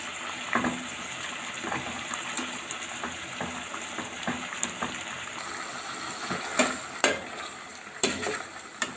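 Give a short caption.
Ground meat and onions sizzling in an aluminium pot while a spoon stirs them, scraping and clattering against the pot again and again.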